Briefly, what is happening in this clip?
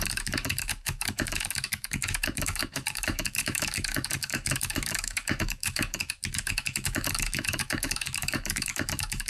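Steady, fast typing on a custom mechanical keyboard fitted with unlubed Kailh Box White clicky switches on a brass plate: a dense stream of crisp key clicks.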